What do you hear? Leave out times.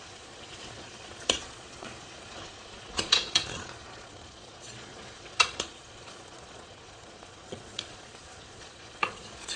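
Beef kidney stew, cooked down to a thick paste in oil, sizzling in a pot: the juice has gone and it is now frying.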